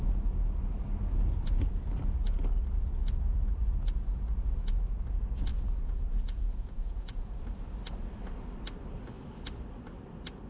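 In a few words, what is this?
car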